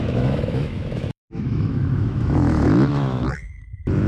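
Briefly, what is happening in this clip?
Several enduro dirt bikes racing on a dirt track, their engines revving up and down as riders accelerate and shift.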